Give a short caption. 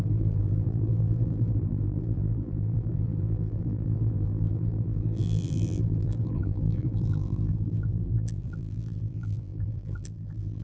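Steady low rumble of a car moving, engine and road noise heard from inside the cabin.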